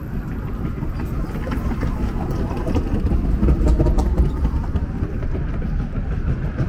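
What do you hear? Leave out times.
Road traffic passing on the carriageway beside the pavement over a steady low rumble.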